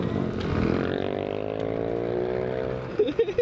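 50cc two-stroke moped engine running at raised revs: the pitch climbs at first, holds steady, then drops off about two and a half seconds in.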